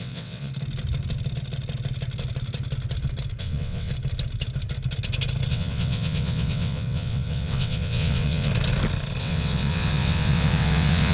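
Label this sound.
paramotor engine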